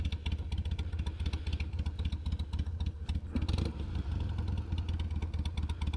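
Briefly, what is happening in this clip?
Harley-Davidson Ultra Limited's Milwaukee-Eight 114 V-twin running steadily with a deep, even pulse.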